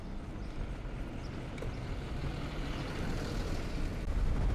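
Wind noise on the microphone and tyre hiss on a wet road from an electric moped riding at about 40 km/h, its hub motor nearly silent. The low rumble grows louder about four seconds in.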